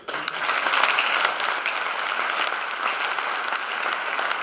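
Audience applauding, breaking out suddenly a moment in and keeping up steadily.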